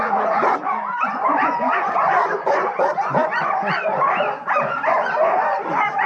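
A yard full of sled dogs barking and yipping all at once, many calls overlapping without a break: the excited clamour of dogs in harness, eager to pull before a run.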